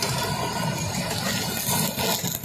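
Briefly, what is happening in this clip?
Steady street noise of running vehicle engines mixed with the hiss of eggs frying on a large flat iron griddle.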